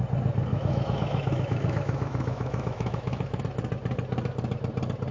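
A motor vehicle's engine running steadily, with a fast rattling texture added from about halfway through.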